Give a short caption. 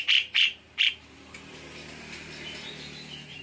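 Cucak jenggot (grey-cheeked bulbul) calling in bursts of rapid, sharp repeated notes.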